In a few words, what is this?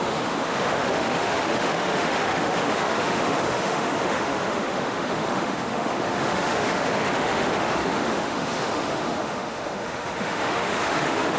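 ocean waves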